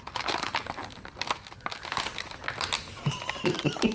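Bubble wrap and a plastic padded mailer crinkling and crackling as they are handled, in many small irregular clicks.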